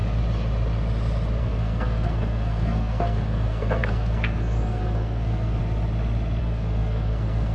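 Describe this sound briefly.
Takeuchi TB325R mini excavator's diesel engine running steadily under hydraulic load as it digs, with scrapes and knocks from the bucket in soil and stones now and then.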